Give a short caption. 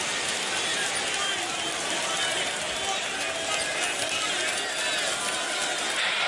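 Steady murmur of an arena crowd, with faint, indistinct voices heard through it.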